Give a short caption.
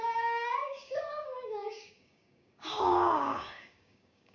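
A child's voice singing long, wordless held notes that slide in pitch.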